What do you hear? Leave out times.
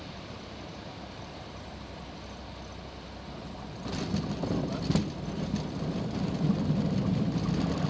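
Piper PA-28's piston engine and propeller heard from inside the cabin, running at low power.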